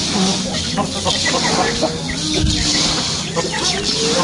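Chickens clucking in short calls over the dry rustle of hands stirring mixed grain feed in a steel bowl, with one soft thump a little past halfway.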